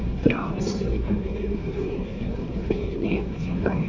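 A woman whispering softly close to the microphone, with a short sharp hiss about a second in.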